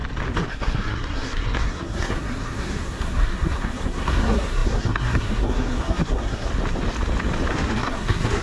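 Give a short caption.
Mountain bike descending a rocky dirt trail, heard from a rider-mounted camera: wind buffeting the microphone, with the tyres crunching over loose gravel and the bike rattling over rocks.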